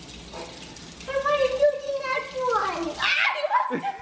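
Kitchen sink sprayer running water over a hand, joined about a second in by a child's long, high voice without words that falls in pitch near the end.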